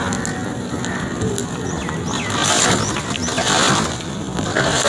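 Dry palm leaves burning around a palm fruit: faint crackling with a few sharp pops and several swells of hissing flame noise.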